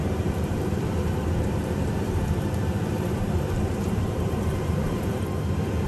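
Chunks of ginger sizzling steadily in hot oil in a stainless steel wok, with fine crackling.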